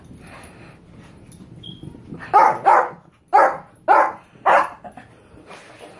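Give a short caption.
Shih Tzu dogs barking.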